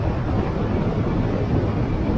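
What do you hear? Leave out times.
Motorcycle engine running at a steady cruising speed while riding, mixed with wind rushing over the microphone.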